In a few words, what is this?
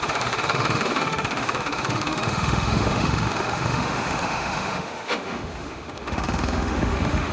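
tractor engine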